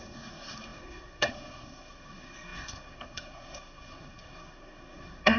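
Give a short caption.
Wooden spoon stirring broth and vegetables in an enamelled cast-iron cocotte: soft sloshing with now and then a knock of the spoon against the pot.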